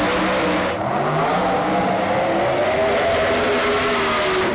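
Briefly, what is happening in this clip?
Twin-turbo big-block Hemi Camaro drag car and a nitrous Firebird launching side by side and running at full throttle. The pitch climbs sharply at the launch and holds.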